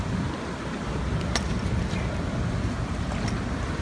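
Steady rushing of a flowing stream, with one sharp click about one and a half seconds in.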